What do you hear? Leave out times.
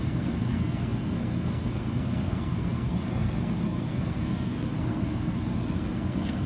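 Steady low hum and rumble of grocery-store ambience in front of open refrigerated display cases.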